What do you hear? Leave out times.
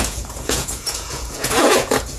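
Zipper on a belt-kit pouch being pulled, in three separate strokes.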